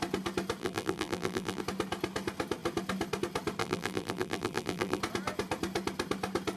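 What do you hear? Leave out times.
Baker 23-90 Uniflow steam traction engine working hard under full load on a Prony brake, its exhaust beating in a fast, perfectly even rhythm, with a steady low hum running beneath.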